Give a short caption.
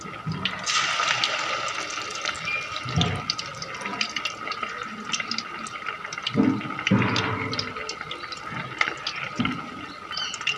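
Anchovies deep-frying in hot oil, a steady sizzling and bubbling.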